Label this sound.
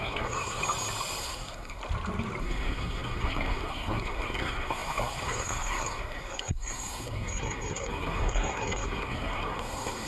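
regulator bubbles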